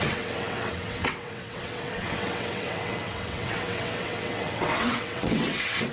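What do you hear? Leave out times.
Numatic Henry Turbo cylinder vacuum cleaner running steadily with a constant hum and whine, its suction hissing as the floor tool works over stair carpet. The hiss rises and falls several times, and there are a few light knocks of the tool.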